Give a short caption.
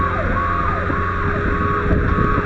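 Fire engine sirens heard from inside the crew cab while the truck drives on a call.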